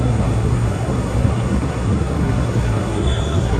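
LRT-1 light rail train moving along the station platform: a steady low rumble of wheels on rails, with a brief high squeal about three seconds in.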